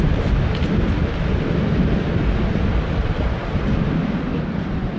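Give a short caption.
Wind buffeting an action camera's microphone: a low rumble that comes and goes in gusts.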